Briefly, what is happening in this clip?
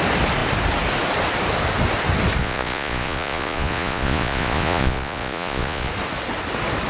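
Sea surf washing against a rocky shore, with wind buffeting the microphone in uneven gusts.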